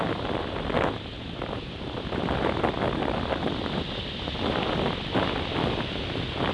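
Wind buffeting the microphone over small waves breaking and washing up on a sandy river shore, with irregular louder gusts and wave breaks.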